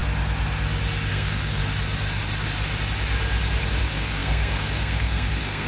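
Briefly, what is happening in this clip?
Pulsed MIG welding arc from a Miller 255 running in long steady stretches: an even hiss over a low steady hum.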